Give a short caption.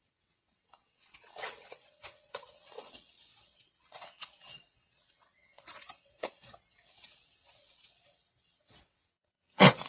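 Leaves rustling and twigs cracking as duhat (Java plum) branches are pulled and fruit picked by hand.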